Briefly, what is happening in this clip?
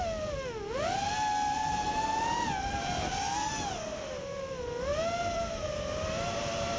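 FPV racing quadcopter's electric motors and propellers whining, the pitch rising and falling with the throttle as it manoeuvres.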